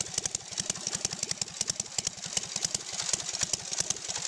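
Home-built air-cooled two-cylinder motorcycle engine, made with old Briggs & Stratton cylinders, running at idle with a rapid, even exhaust beat of about ten pulses a second.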